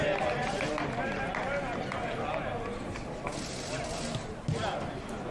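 Footballers' voices calling to each other, with several sharp thuds of a football being kicked, the loudest about four and a half seconds in.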